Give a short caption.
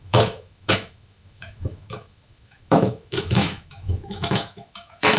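Plastic K'nex rods and connectors clicking, snapping and clattering as they are handled and pressed together. The clicks come irregularly.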